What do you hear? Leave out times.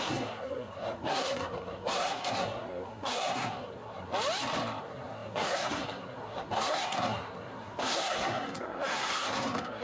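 Lamborghini Aventador V12 revved over and over with quick throttle blips.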